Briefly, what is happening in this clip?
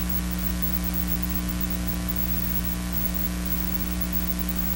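Steady electrical hum with an even background hiss, unchanging throughout; no other sound.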